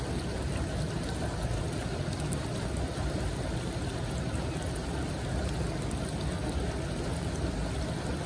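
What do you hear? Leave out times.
Steady rush of running water, an even wash of sound with no breaks.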